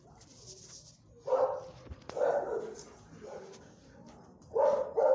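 A dog barking several times in short bursts with pauses between, the loudest barks about one and a half seconds in and again near the end.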